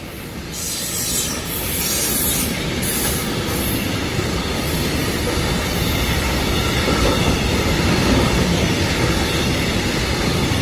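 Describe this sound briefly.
Freight train of container and tank wagons rolling past.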